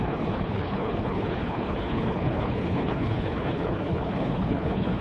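Steady, even background noise with a low rumble and no distinct events, picked up by a phone's microphone.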